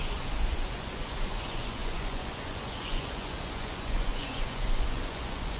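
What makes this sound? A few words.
insect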